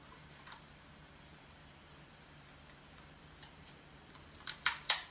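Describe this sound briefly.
A plastic lens and gimbal protector being fitted onto a DJI Mavic Mini drone: a few light clicks.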